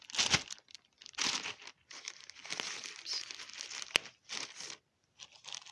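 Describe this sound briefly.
Plastic mailer bag crinkling in irregular bursts as it is handled and opened.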